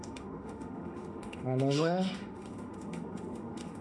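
Small hand-worked mechanism clicking rapidly and unevenly with light metal clinks, over a steady low hum. About two seconds in, a short rising hum stands out, the loudest moment.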